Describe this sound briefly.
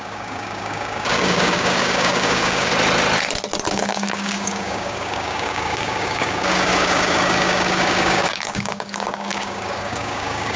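A car engine running at idle while its tyre rolls slowly over plastic toys. Sharp cracking and crunching of plastic breaking under the tyre comes in clusters several times, with abrupt jumps between takes.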